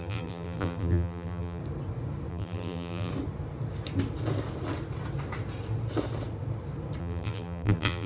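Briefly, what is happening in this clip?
Cutlery clinking against a bowl during a noodle meal.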